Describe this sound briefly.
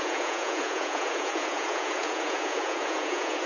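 A shallow, rocky mountain creek running over stones in a steady rush of water.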